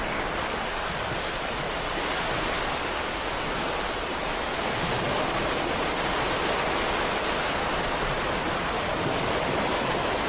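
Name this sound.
ocean waves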